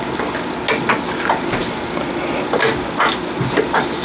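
A handful of short, sharp metal clicks and clinks from an adjustable wrench on a 9/16-18 hand tap as it is refitted and turned, the loudest two close together about three seconds in.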